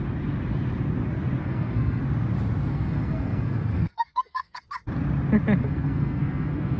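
Steady low rumble of road traffic. About four seconds in it drops out for a second, and a short run of about six pulsed, high-pitched notes plays in the gap.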